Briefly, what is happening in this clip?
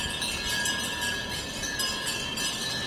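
Small metal bells on walking cattle chiming and tinkling continuously.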